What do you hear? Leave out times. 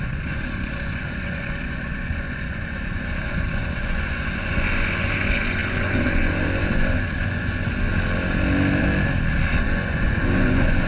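Single-cylinder enduro motorcycle engine running under way at speed, its revs rising and falling, over a heavy low rumble of wind and track on the microphone.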